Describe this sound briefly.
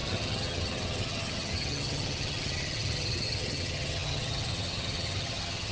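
Sonalika 750 tractor's diesel engine running hard under heavy load while dragging an 18-disc harrow through soil.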